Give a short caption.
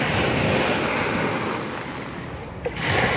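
Small waves breaking and washing up a sandy beach.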